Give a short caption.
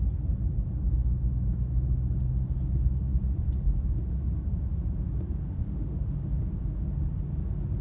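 Steady low rumble of road noise inside a moving car's cabin on a rain-wet road, engine and tyres together.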